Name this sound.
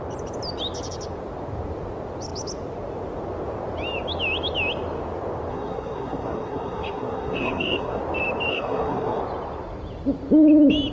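owl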